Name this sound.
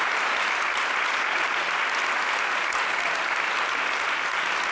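audience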